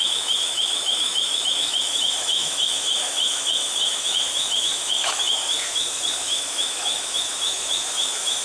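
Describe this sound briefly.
Tropical rainforest ambience.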